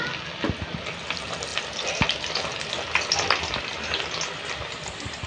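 Hot oil sizzling and crackling densely around a perforated steel ladle of white flakes deep-frying in a kadai, the flakes puffing up in the oil; the crackle eases slightly toward the end.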